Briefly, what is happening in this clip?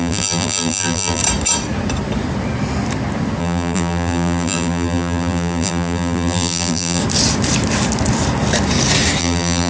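A chef's knife working on a seared, pepper-crusted steak on a wooden cutting board.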